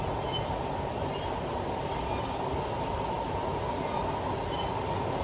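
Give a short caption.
Interior running noise of a 1995 Siemens C651 MRT train: a steady, even rumble of wheels and running gear, with no rising or falling motor pitch.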